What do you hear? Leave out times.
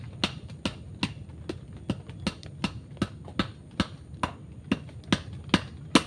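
Sharp knocks of a hand blade chopping bamboo.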